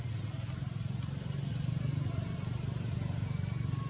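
Steady low hum of an engine running, with a few faint high ticks over it.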